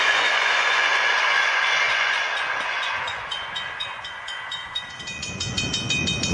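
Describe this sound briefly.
VIA Rail F40PH diesel passenger train rolling past over the rails.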